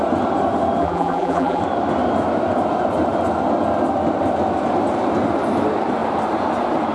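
Crowd in a football stadium, a loud steady din of supporters with no single voice standing out.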